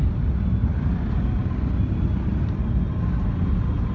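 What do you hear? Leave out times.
Heavy mixed road traffic: motorcycles, scooters, cars and auto-rickshaws running past in a steady engine rumble, with several short horn honks.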